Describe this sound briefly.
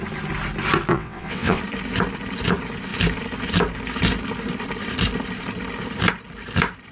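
Plastic spaghetti packet crinkling as whole-wheat spaghetti is handled and put into a pot on a gas stove.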